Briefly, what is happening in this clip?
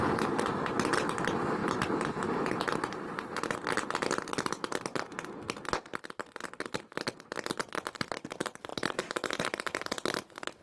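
Electric arc crackling and snapping where a copper rod fed by four batteries in series shorts through a computer motherboard, burning its copper planes.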